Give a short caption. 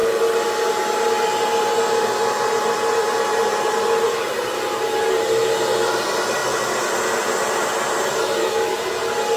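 Hair dryer with a narrow nozzle attachment running steadily, with a constant hum in its airflow noise, blowing wet acrylic paint out across a canvas to form a bloom.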